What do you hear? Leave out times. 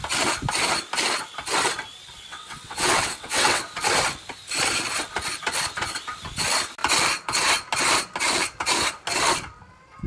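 Power woodworking tools cutting wood.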